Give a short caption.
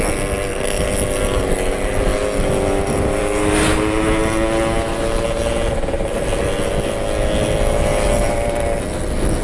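Yamaha RX-King two-stroke single-cylinder engine under way, its pitch climbing as the bike accelerates and dropping back at each gear change, several times over.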